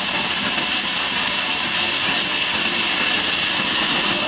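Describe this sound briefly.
Horizontal band sawmill sawing lengthwise through a log, a steady high hiss of the band blade cutting the wood.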